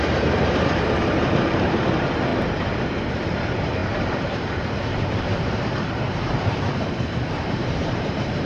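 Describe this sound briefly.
KiwiRail freight train passing: a long, steady run of wagons rolling over the rails.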